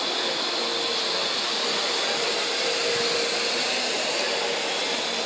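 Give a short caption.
Parrot AR.Drone quadcopter hovering, its four electric rotors giving a steady whir with a high whine.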